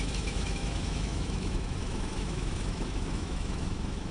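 Auto-rickshaw's engine running steadily as it drives, heard from inside the open passenger compartment as a low rumble.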